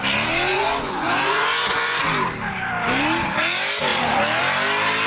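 Lexus IS300 drift car's engine revving up and down again and again while its rear tyres spin and screech, sliding sideways through a bend.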